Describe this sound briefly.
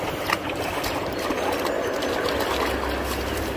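Shallow water splashing and sloshing as a dog wades and lunges at the edge of a pond.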